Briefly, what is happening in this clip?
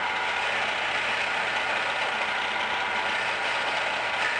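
Homemade electric wood lathe running steadily, a hand turning tool scraping and cutting the spinning wooden spindle.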